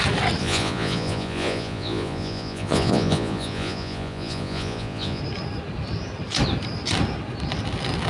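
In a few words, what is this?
lighter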